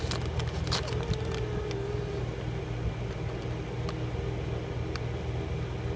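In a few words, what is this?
snack wrapper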